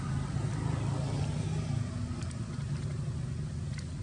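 Steady low hum of a running motor, with two faint clicks partway through.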